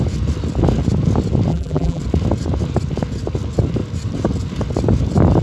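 Wind buffeting the microphone of a camera riding on a moving bicycle: a loud, irregular rumble, with frequent short knocks and rattles.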